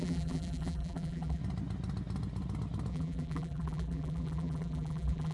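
Motorcycle engine running loudly and steadily with a deep, rapid rumble.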